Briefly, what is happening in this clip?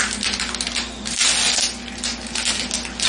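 Clear plastic wrapper of a stick candy crinkling and crackling as it is peeled and torn open by hand, in quick irregular bursts.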